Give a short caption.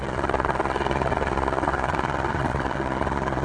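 Light helicopter flying close by, its rotor beating steadily in rapid, even pulses.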